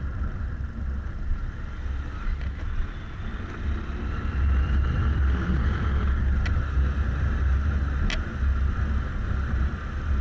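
Motorcycle riding on the road, its engine a steady low rumble under road and wind noise as picked up by a handlebar-mounted action camera. Two short sharp clicks in the second half.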